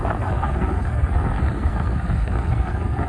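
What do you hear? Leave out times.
Wind buffeting the phone's microphone over a steady low road rumble, as from riding in a moving vehicle.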